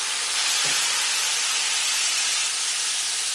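Water poured into a hot Dutch oven onto the oil around a seared chuck roast, flashing to steam with a loud, steady hiss that starts sharply and holds. This is a braising step, with water added a little at a time and left to steam off.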